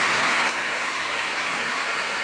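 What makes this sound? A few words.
crowd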